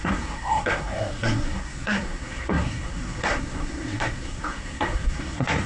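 Footsteps of someone walking up a staircase and on, a steady series of soft knocks at about three steps every two seconds.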